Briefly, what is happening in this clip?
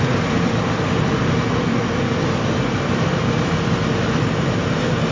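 John Deere self-propelled forage harvesters chopping maize, with tractors running alongside: a loud, steady mechanical drone with a constant low hum.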